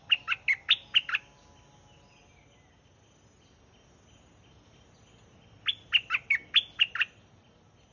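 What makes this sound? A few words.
bulbul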